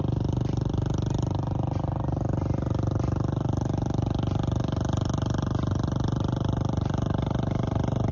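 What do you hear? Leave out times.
ATV engines running steadily as the quads churn through a water-filled mud hole.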